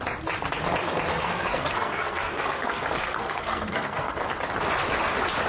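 A crowd applauding with dense, steady clapping.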